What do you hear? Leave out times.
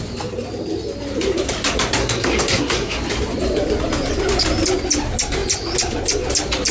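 Flock of domestic pigeons cooing steadily.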